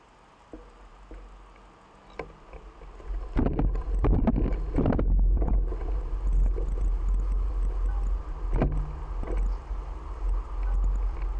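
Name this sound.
wind noise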